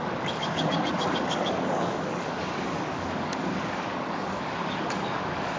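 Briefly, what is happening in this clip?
Steady outdoor background noise with the hum of road traffic.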